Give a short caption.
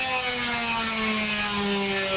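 Thunder Tiger 46 model airplane engine running flat out on a small eddy-current dynamometer, a high, buzzing whine.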